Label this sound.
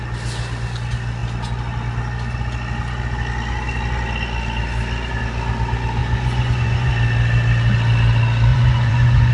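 engine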